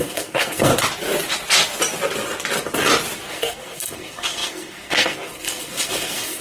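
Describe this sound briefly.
A cardboard parcel being cut open and unpacked: packing tape and cardboard scraping and tearing in a few short stretches, with scattered sharp clicks and knocks.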